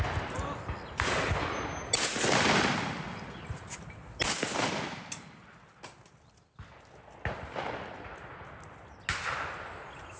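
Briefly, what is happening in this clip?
Shotgun shots, about ten sudden reports at irregular spacing, each dying away in a long echo.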